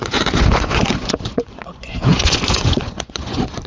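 Handling noise from a phone being positioned by hand: loud rustling and scraping close to the microphone with scattered knocks and clicks, easing off near the end.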